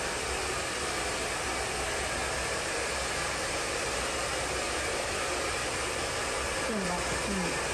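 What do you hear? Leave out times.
Steady, unchanging whir of a small electric salon appliance motor with an airy hiss.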